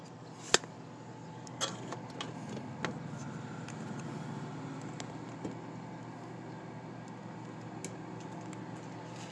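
Scattered sharp clicks and light knocks of tools and the camera being handled, the loudest about half a second in, over a steady low hum.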